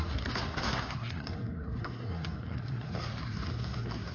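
Packaging being handled as things are taken out of a box: scattered rustles and light clicks, densest about a second in, over a steady low hum.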